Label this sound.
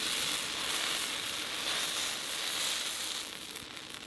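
griddle sizzle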